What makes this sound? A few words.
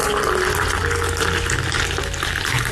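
water tap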